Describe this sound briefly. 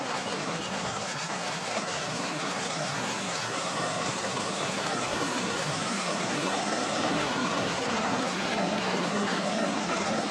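Fowler steam road locomotive working hard up a steep hill.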